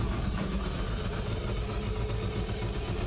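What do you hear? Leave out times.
Yamaha High Output four-stroke jet-boat engine idling steadily just after starting, being run on a garden-hose freshwater flush for winterizing.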